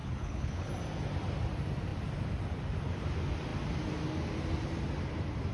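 City street traffic: cars running along the road in a steady rumble of engines and tyres.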